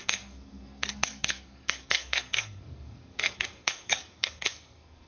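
Hammerstone brushed and tapped lightly against the edge of a stone Clovis point preform: about a dozen sharp, light clicks in small clusters of two or three. It is smoothing a pitted spot on the hammerstone's striking face into a good contact area before a strike, since hitting with a dented area can give a bad release.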